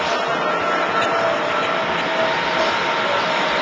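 Steady city street noise: a low wash of traffic with a faint steady hum running through it.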